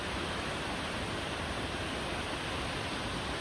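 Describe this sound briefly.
Mountain waterfall and the torrent below it rushing over rocks: a steady, unbroken roar of falling water.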